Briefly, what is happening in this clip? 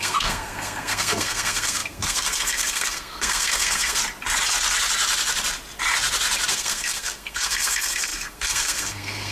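Paper tissue rubbing and scrubbing over the solder side of a printed circuit board in irregular scratchy strokes, wiping off flux residue left from wave soldering.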